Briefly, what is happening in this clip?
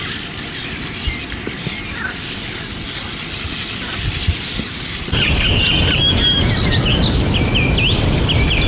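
Birds chirping and trilling over a steady outdoor hiss.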